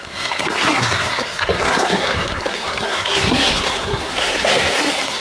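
Water splashing and sloshing close by as a nine-week-old German wirehaired pointer puppy paddles, with many small irregular splashes.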